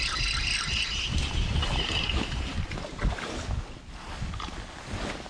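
Wind buffeting the microphone on an open kayak, with water sloshing around the hull; a fast run of high ticks through the first two and a half seconds.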